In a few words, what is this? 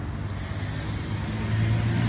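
engine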